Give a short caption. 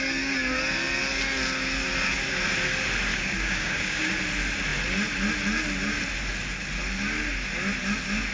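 A 2002 Blade Striker 600 race snowmobile's engine revving hard under racing throttle.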